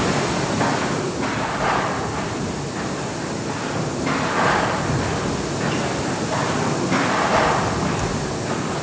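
Hawthorn Davey triple-expansion steam pumping engine running, a steady hiss with rhythmic swells about every one and a half seconds as the crank goes round.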